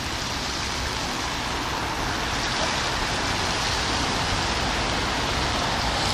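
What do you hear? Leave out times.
Steady rain on a city street at night, with the hiss of car tyres on the wet road.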